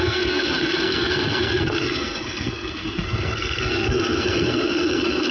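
Several fidget spinners' ball bearings whirring as they spin down: a faint, steady hum with a few held tones.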